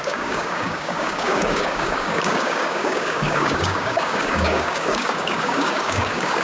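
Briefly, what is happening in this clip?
Small sea waves lapping and trickling among shore rocks: a steady wash of water with faint scattered ticks and splashes.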